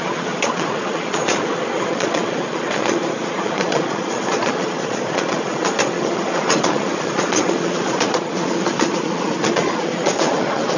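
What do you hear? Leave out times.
Ride-on miniature railway carriages running along the track.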